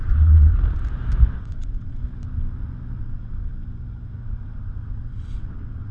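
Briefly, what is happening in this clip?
Wind rushing and buffeting over the microphone of a camera carried aloft under a parasail, with a steady low hum underneath.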